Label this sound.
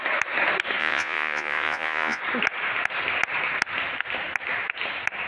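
clapping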